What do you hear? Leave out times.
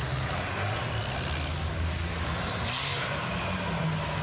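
Off-road race vehicle engines running hard under load in mud, a steady low engine note that rises and falls in pitch as the throttle is worked.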